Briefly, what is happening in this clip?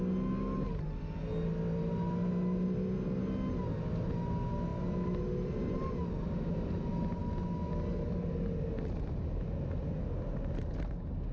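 Supercharged Coyote 5.0 V8 of a 2019 Ford F-150 at full throttle on a drag-strip launch.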